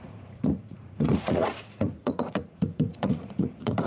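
A quick, irregular run of sharp knocks and clatters on a plastic kayak, about a dozen over a few seconds.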